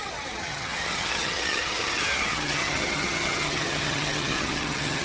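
A steady mechanical whir like a small motor running, with a faint whine over it, that stops a little before the end.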